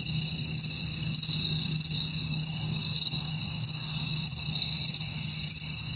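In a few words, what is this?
cricket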